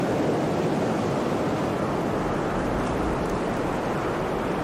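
Steady rushing sea-and-wind ambience, even throughout with no distinct wave breaks.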